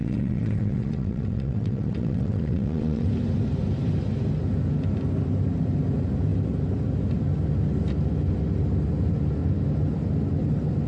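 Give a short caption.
Minivan driving on the road: steady engine and tyre rumble, with the engine note rising and falling.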